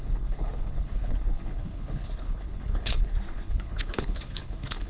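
Wind rumbling on the microphone, then a sharp thump about three seconds in and, from about four seconds in, a quick irregular run of slaps: a small fish landed and flopping on the wooden pier planks.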